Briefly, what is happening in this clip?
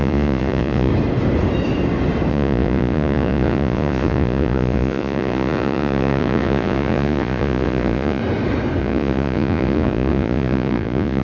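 Double-stack intermodal freight train cars rolling past: a steady, loud rumble of steel wheels on the rails.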